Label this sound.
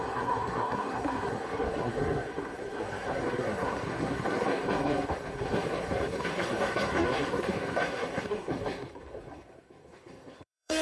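train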